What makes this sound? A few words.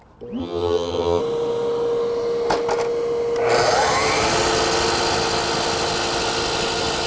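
miter saw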